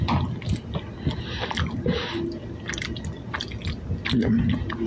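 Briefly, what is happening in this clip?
A person chewing macaroni and cheese close to the microphone: irregular wet mouth clicks and smacks, with a few louder bursts now and then.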